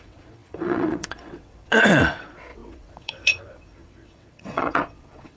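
Small drinking glasses and a spoon being handled on a wooden table: scattered light clinks and knocks of glass, with one louder squeak that falls in pitch about one and a half seconds in.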